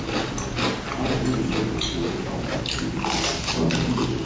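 A crisp seeded biscuit being chewed close to the microphone, with a run of short, crunchy crackles throughout.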